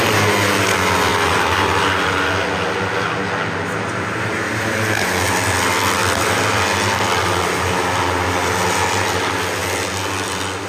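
Several 400 cc sport production race motorcycles running at high revs, their engine notes overlapping and sweeping up and down in pitch as they pass. The sound is loudest at the start and fades toward the end.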